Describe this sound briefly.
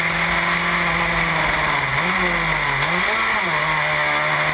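Formula Renault single-seater's engine heard from the cockpit, running hard at high revs.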